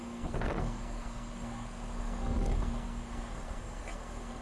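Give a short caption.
A 1988 Heil heat pump's outdoor unit running in cooling mode: a steady hum from the compressor and condenser fan.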